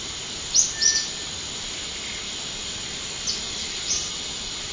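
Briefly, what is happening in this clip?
Forest ambience: a steady high insect drone.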